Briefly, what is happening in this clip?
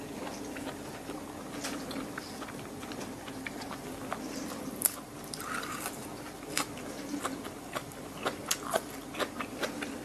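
Close-up chewing of raw beef liver with fresh herbs: wet, sticky mouth clicks and smacks.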